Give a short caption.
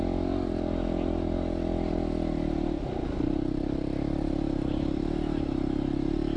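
Motorcycle engine running at fairly steady revs.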